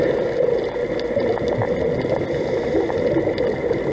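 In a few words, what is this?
scuba bubbles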